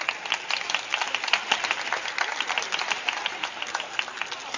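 Arena spectators applauding a won point: a dense patter of many hand claps that swells and then thins out toward the end.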